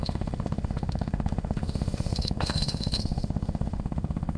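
A small engine running steadily with a rapid, even beat. There is a brief clink about two and a half seconds in.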